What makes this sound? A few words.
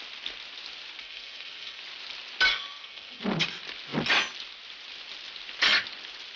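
rain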